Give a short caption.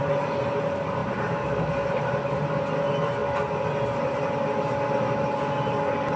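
A steady machine hum with a few held tones, unchanging throughout.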